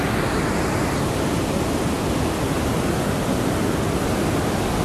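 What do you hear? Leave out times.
Whitewater river rapids rushing: a steady, even rush of water that sounds like white noise, heaviest in the low and middle range and without breaks.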